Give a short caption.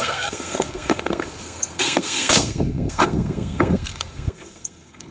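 Gear being handled: rustling of a nylon bag and straps with sharp plastic clicks and snaps.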